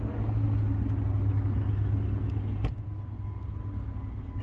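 Car engine running with a steady low hum and road rumble. There is a single sharp click about three seconds in.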